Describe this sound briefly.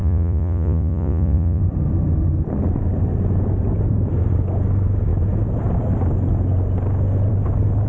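Ducati Multistrada motorcycle engine running steadily under way, a constant low drone with wind and tyre noise on a wet road over it.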